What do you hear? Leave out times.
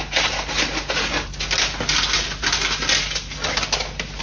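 Foil-backed parchment wrap crinkling and rustling in quick, irregular crackles as it is handled and cut with scissors.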